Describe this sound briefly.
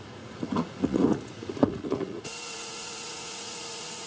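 Metal hand tools clink and knock a few times.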